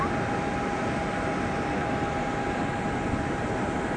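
Jet airliner noise: a steady, unchanging roar with a constant high whine running through it.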